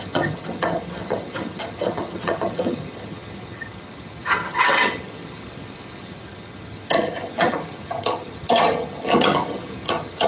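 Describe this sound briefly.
Steel bandsaw blade-guide parts clinking and clanking as they are taken apart, handled and set down on the saw's metal table. Scattered single knocks, a few of them sharp and loud.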